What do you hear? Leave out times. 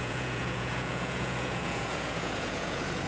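Farm tractor engines running steadily as a tractor tows the weighted pulling sled back up the track, the sound slowly growing louder as it comes closer.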